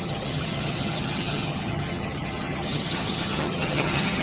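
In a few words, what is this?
excavator engine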